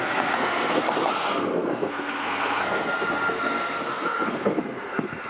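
Steady road traffic noise: a continuous rushing hum with a faint steady whine running through it.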